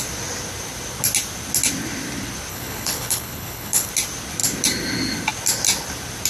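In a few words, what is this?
computer mouse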